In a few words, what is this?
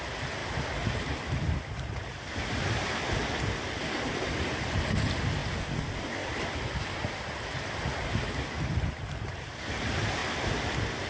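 wind and surf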